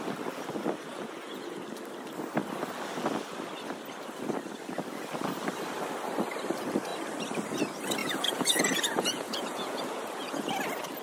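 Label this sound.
wind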